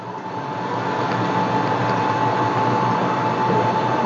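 Steady mechanical hum and hiss with a thin steady whine running through it, growing louder over the first couple of seconds and then holding level.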